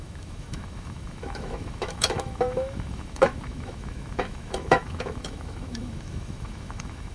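Metal camp cookware being handled at a campfire: a few sharp knocks and clicks at irregular intervals, with a short squeaky scrape about two seconds in.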